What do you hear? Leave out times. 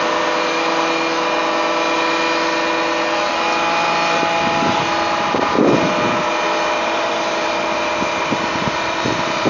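Volvo FM fire truck running to power its aerial platform while the boom moves, a steady drone with a held whine of several tones.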